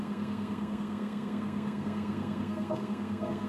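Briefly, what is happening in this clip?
Small plastic building bricks clicking and tapping as they are pressed together and set down on a wooden table.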